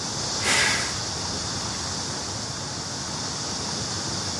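Steady hiss of outdoor background noise, with one short breathy rush of noise about half a second in.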